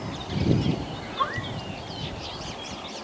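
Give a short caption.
Common starling singing: a rambling run of short whistles, chirps and slurred notes.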